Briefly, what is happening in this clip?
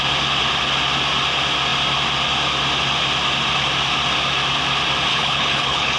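Cincinnati tool and cutter grinder running steadily: a constant motor hum under a bright, even hiss from the spinning wheel, with the carbide blank fed up close to the wheel.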